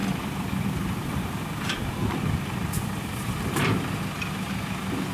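An engine runs steadily at idle with a low hum, while the ferry's steel loading ramps knock and clank as they are lowered onto the bank. The loudest clank comes about four seconds in.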